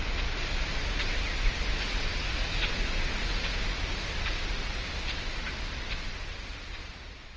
Niévroz, chemin du Pont Henri, automatic water spray